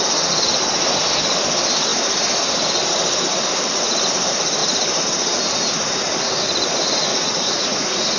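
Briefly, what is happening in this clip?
Evening insect chorus from a rice paddy: a steady high shrill of crickets or similar insects, with a pulsing chirp repeating at an even pace underneath.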